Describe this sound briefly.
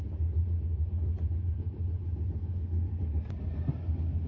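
Steady low rumble of a moving passenger train heard from inside the coach.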